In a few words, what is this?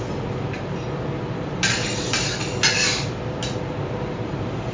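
sizzling sauce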